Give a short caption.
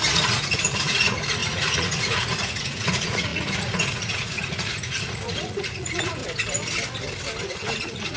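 Horses and a horse-drawn carriage on a grass arena, with voices in the background.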